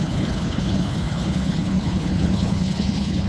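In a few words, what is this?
freight train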